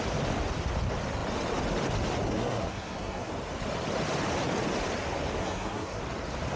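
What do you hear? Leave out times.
Small waves washing onto a sandy beach.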